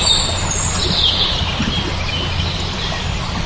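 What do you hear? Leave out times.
High bird chirps and calls coming in several bursts, about four clusters, over a steady low outdoor background noise.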